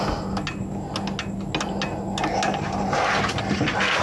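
Irregular light clicks and a couple of short scrapes, about two and a half and three and a half seconds in, from a wrench working at the alternator's mounting bolts to loosen them for a belt change.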